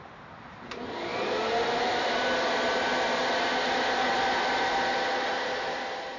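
A handheld electric blower switches on with a click about half a second in, then runs steadily as a loud rush of air with a motor whine, fading out at the end.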